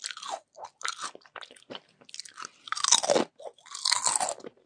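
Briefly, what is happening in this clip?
Close-up crunching and chewing of crispy yam chips.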